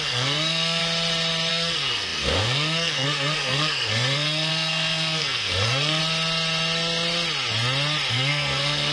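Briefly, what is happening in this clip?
Husqvarna 395XP two-stroke chainsaw sawing into a sengon trunk.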